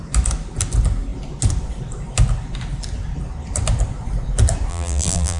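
Computer keyboard typing: a run of irregular keystroke clicks with short pauses, as a router command with an IP address is entered.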